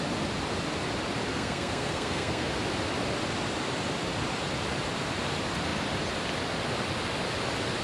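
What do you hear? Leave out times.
River rapids rushing steadily over rocks.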